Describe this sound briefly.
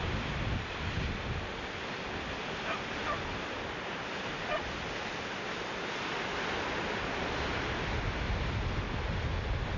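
Sea surf breaking on the rocks of a cove below, a steady rush, mixed with gusty wind buffeting the microphone that swells and eases several times.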